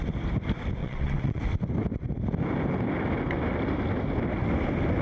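Wind buffeting the microphone on a small sailboat under sail, a loud rumbling gusty rush, with chop washing past the hull.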